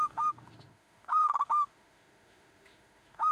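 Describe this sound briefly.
Zebra dove (perkutut) cooing.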